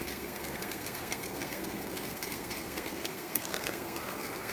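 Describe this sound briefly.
Peanuts frying in a little oil in a kadai, turned with a wooden spatula.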